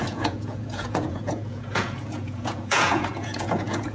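Hard plastic parts clicking and knocking as the control-panel unit of an Anajet Sprint garment printer is handled and pressed back into its housing, with one louder knock about three seconds in. A steady low hum runs underneath.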